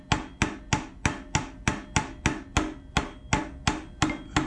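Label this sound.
hammer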